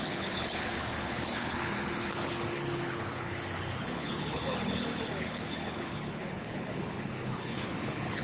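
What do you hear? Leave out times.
Urban road traffic.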